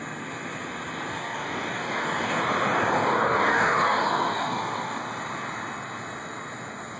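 A car passing by on a nearby road: tyre and engine noise swells to a peak about three and a half seconds in, then fades away, over a steady background hiss.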